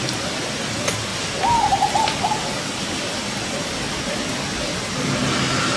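Steady outdoor background hiss with a single sharp click, then a short run of four or five high-pitched animal calls lasting under a second, about one and a half seconds in.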